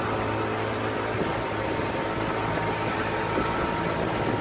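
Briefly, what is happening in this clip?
Pontoon boat's outboard motor running at a steady speed under way, with wind on the microphone and water rushing past the hull.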